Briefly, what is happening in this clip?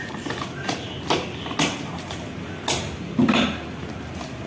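A tape-wrapped parcel being cut open with a small knife: several sharp crackles and scrapes at irregular moments.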